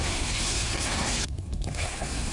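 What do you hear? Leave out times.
Mashed grilled eggplant sizzling in hot oil in a Lodge cast-iron skillet over a wood fire, while a wooden spatula stirs it and scrapes the pan bottom to keep it from sticking.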